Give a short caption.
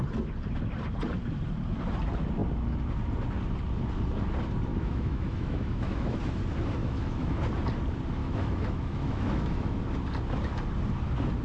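Outboard motor running on a small boat underway, with rushing wind and water noise.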